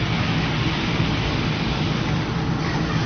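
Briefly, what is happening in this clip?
Factory machinery running steadily with a low hum and a hiss.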